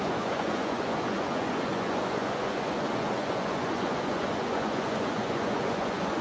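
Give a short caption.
Shallow stream water flowing, a steady even rush that does not change.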